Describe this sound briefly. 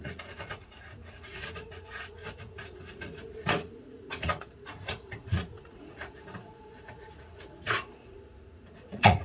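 Knife trimming the edges of 2 mm cork sound-deadening glued onto a wooden track bed: rasping, scraping cuts with a few sharp knocks.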